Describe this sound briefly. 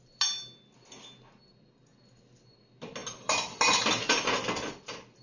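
Stainless-steel vessels and ladles clinking and clattering as they are set into a dishwasher rack.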